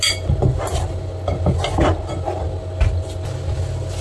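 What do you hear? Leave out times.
Minced meat, onion and carrot sizzling in a frying pan while being stirred.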